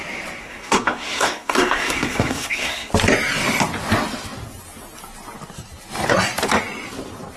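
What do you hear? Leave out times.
Irregular sharp clicks and knocks from handling a drain inspection camera's push-cable, reel and case, with quieter handling noise between them.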